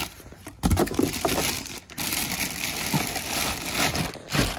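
Plastic packaging bag crinkling and a cardboard packing insert rustling as they are handled in a chainsaw box, in uneven bursts with a sharper knock about a second in.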